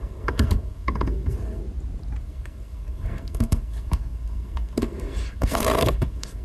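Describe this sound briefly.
Typing on a computer keyboard while entering code.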